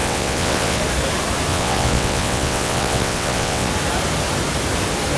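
Waterfall in full flood after heavy rain, a huge volume of muddy water pouring over rock: a loud, steady rush of water.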